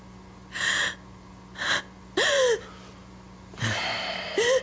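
A woman crying: about five short gasping sobs, a couple of them with a brief high wail that falls in pitch.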